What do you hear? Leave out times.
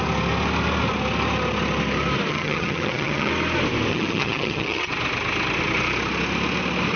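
Sonalika DI-50 RX tractor's diesel engine running steadily under load as it hauls a loaded trolley through mud.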